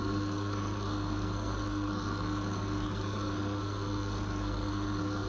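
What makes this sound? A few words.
electric motor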